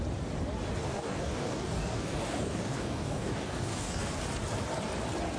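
Giant tunnel boring machine grinding through the last rock of the tunnel face as it breaks through, a loud, steady noise heavy in the low range.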